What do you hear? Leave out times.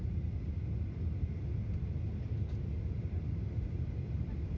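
Steady low rumble of a jet airliner in flight, heard inside the passenger cabin.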